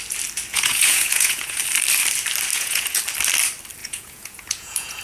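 Chip bag crinkling and rustling as a hand rummages in it for chips, in crackly bursts between about a half and three and a half seconds in, then quieter.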